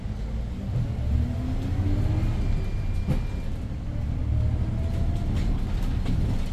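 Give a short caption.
The CNG engine of a 2022 Hyundai New Super Aerocity city bus (C6AF Q290, 290 ps) pulls hard as the bus accelerates, heard from inside the cabin.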